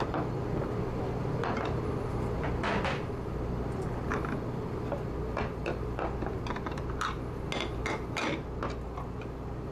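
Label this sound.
dishes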